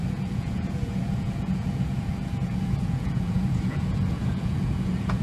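Steady low background rumble inside a parked airliner's cabin, with a faint high steady tone in the first half.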